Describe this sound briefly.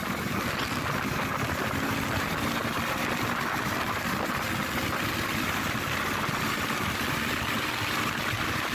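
Motorcycle engine heard from the rider's own bike, its pitch rising and falling as it revs through the gears.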